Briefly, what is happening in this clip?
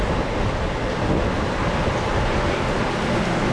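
Steady low rumble of a commercial kitchen's running ventilation and equipment.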